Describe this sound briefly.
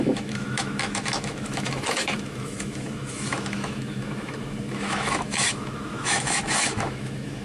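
Plastic clicks and scrapes as an external 12-volt power supply block is worked loose and slid off the side of a 1980s Hitachi portable VHS recorder's plastic case.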